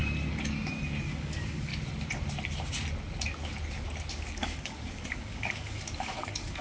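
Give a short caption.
Four puppies lapping milk from a steel plate: an irregular run of quick wet clicks and slurps.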